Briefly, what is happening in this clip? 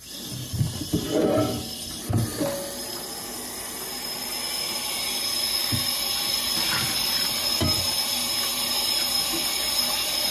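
Cordless drill spinning a 2-inch medium Drillbrush scrub brush against a stainless steel frying pan coated with gritty cleaning compound.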